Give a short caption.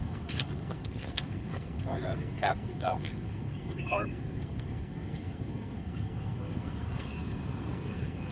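Outdoor lakeside ambience: a steady low rumble.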